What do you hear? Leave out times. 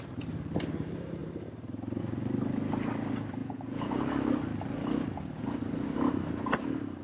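Small four-cylinder engine running steadily.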